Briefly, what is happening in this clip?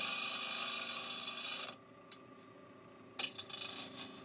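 Wood lathe spinning a glued-up wooden vase blank while a hand-held turning tool cuts it, a high scraping sound.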